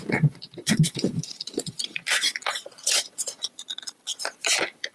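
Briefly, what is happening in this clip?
A sheet of origami paper being folded and creased by hand: faint, scattered rustles and crinkles with quiet gaps between them.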